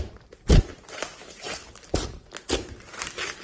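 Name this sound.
slime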